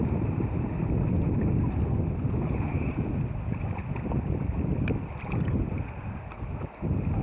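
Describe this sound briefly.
Water sloshing and lapping right against a microphone riding at the water's surface, with heavy low rumbling buffeting that rises and falls unevenly.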